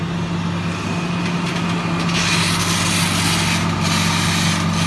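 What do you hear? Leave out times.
Tata Hitachi EX 350 long reach excavator's diesel engine running at a steady working speed while the machine digs, a constant low drone.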